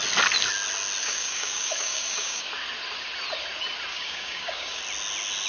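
Outdoor ambience: a steady high-pitched buzz, typical of an insect, that stops about two and a half seconds in and comes back near five seconds, over many faint bird chirps. Scattered rustling clicks come in the first moment and again near the end.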